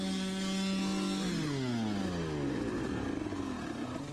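Dirt bike engine held at steady high revs, then the revs falling away smoothly over about two seconds as the bike comes off the throttle and slows to a stop.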